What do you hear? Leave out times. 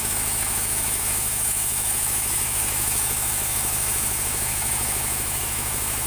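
Engine-driven portable bandsaw sawmill running steadily.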